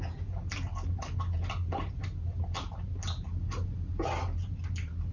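Two people chewing hot wings: irregular mouth clicks and smacks over a steady low hum, with one louder breathy rush a little over three and a half seconds in.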